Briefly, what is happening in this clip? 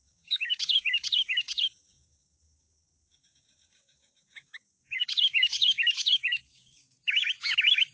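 Sooty-headed bulbul singing.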